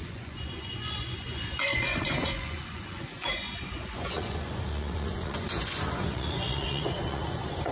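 Sharp metal clinks and knocks as a wet grinder's stone roller assembly, with its metal holder, is fitted into the stainless steel drum: a clink about two seconds in, another a second and a half later, and one near the end.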